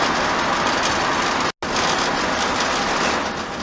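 Steady road, tyre and engine noise heard inside a motorhome cab cruising on a motorway, with a brief total dropout a little under two seconds in.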